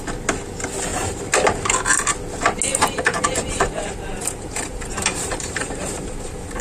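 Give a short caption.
Irregular small clicks and taps of hands handling plastic cables, clips and parts inside an open desktop computer case.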